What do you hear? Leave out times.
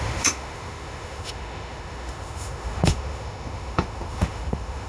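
Scattered sharp clicks and light knocks from hands handling plastic parts, about eight in all.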